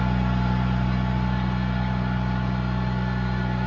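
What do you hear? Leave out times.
Kubota BX1850 compact tractor's three-cylinder diesel engine running at a steady speed as the tractor drives away, slowly growing fainter.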